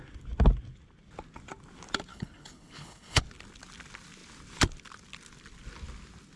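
Ice axes and crampons striking the ice of a barely frozen waterfall in about six sharp, irregular knocks. The loudest comes about half a second in.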